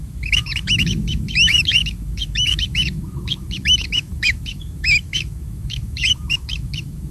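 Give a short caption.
Kingfisher nestlings begging in the nest burrow.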